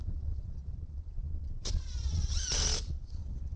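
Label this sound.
power drill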